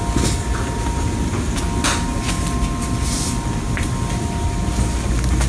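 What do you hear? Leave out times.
Store background noise: a steady low rumble and hum, with a few light clicks and knocks.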